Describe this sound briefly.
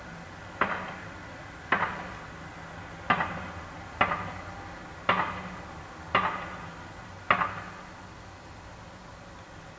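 A hand tool striking repeatedly at a manhole under repair.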